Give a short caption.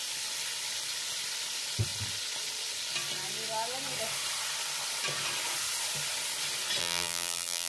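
Pieces of marinated meat frying in hot oil in an aluminium pot: a loud, steady sizzle.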